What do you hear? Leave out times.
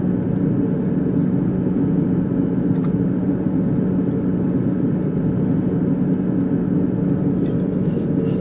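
A steady low hum over a constant rumbling background noise.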